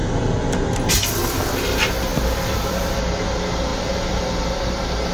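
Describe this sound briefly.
Steady hum and rumble of an MTA Long Island Rail Road M7 electric railcar inside its small restroom, with a constant low tone.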